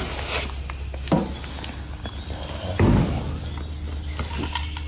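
A boxed item being taken out of a vending machine's pickup port: a light knock about a second in, then a loud thump about three seconds in as the pickup door flap swings shut, over a steady low hum.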